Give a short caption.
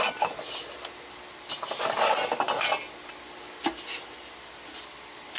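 Handling noise at a vintage capacitor tester.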